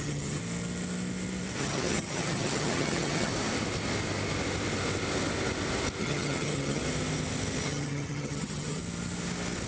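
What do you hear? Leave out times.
Honda NC750X's parallel-twin engine running on the move, its pitch climbing as it accelerates and dropping back at gear changes, over a steady rush of wind and road noise.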